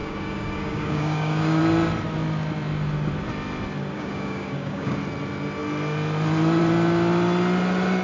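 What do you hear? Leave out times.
2021 Yamaha MT-09's 890 cc three-cylinder engine under hard riding. It rises in pitch under acceleration and eases off again, with quick pitch drops at gear changes.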